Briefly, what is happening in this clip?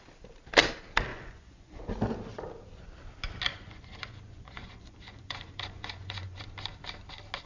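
Scattered small clicks, knocks and metal-on-wood handling sounds as a Weatherby 18i Deluxe semi-automatic shotgun is assembled, with the barrel and forend being fitted to the receiver.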